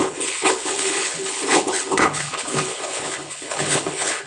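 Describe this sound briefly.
Large tailoring scissors snipping through a paper pattern sheet, with the paper rustling as it is lifted and turned. A bird coos in the background.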